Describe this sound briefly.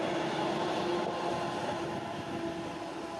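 Two Hector Rail electric locomotives coupled in multiple run through the station, with a steady whine over the noise of wheels on rail.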